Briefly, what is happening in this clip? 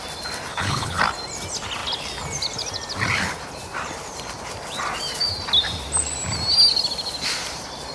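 Two dogs play-fighting on grass.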